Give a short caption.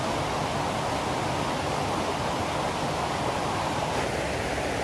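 Steady rushing of water flowing through a concrete irrigation canal, with a small inflow splashing in from the bank.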